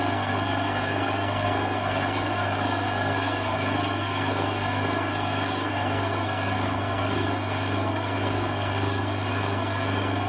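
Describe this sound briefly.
Electric vacuum pump running steadily, drawing down a vacuum chamber, with a strong low hum and a slight regular pulsing.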